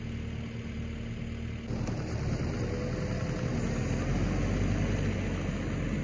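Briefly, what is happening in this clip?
Skid steer loader engine running steadily as the machine drives, with a constant low hum and an even low pulsing.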